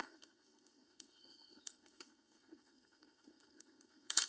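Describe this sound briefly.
A piece of tree bark swished back and forth to fan a small smoky wood fire, with rustling and scattered crackles and sharp snaps.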